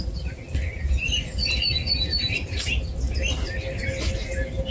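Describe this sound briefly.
Several songbirds singing in woodland: repeated high chirps and short trills, with a few faint knocks of wood being handled.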